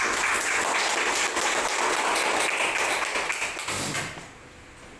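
A small group applauding, many hands clapping rapidly, for about four seconds before it dies away, greeting the formal opening of the course.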